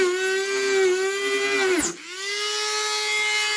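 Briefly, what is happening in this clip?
A Dremel rotary tool with a small cutting wheel running at a steady, high-pitched whine as it cuts into a clear plastic jar.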